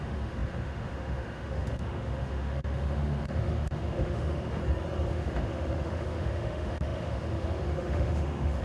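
Safari game-drive vehicle's engine running steadily as the vehicle drives at low speed, a continuous low rumble.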